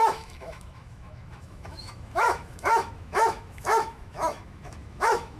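A large dog barking during ball play in short, even barks. There is one bark, then a pause of about two seconds, then a run of nine barks at about two a second, the fifth one weaker.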